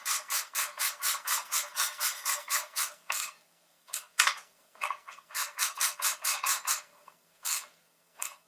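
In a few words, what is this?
ratchet wrench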